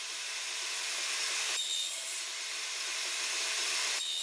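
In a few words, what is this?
table saw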